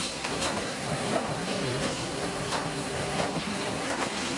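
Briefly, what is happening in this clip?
Busy gym workout noise: fan-flywheel exercise machines (air bikes, ski ergometer, rowers) whirring steadily, with scattered knocks and clanks of weights and medicine balls.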